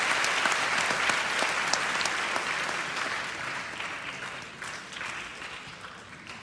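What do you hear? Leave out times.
Audience applause in an auditorium, dense clapping that fades away gradually.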